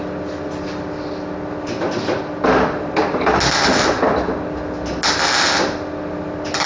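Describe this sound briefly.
MIG welder laying a series of short tack welds on car-body sheet steel.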